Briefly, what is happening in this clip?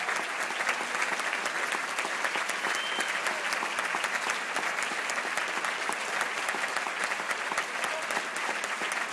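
Large audience applauding steadily, with a few short high calls over the clapping.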